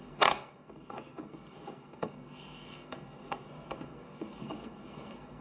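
Fingers handling a plastic Play-Doh mould and pressing modelling dough into it, giving small scattered clicks and taps, with one louder brief noise just under half a second in. A faint steady hum runs underneath.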